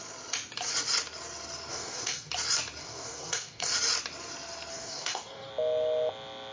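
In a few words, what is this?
rotary telephone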